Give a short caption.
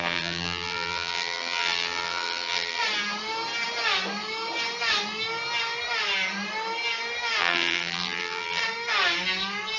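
Handheld electric die grinder with a burr bit grinding into a sonokeling rosewood slab.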